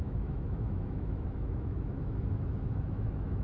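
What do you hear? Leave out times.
Steady low rumble of a 2011 VW Tiguan's 140 PS 2.0 TDI diesel and its tyres, heard from inside the cabin while cruising at motorway speed.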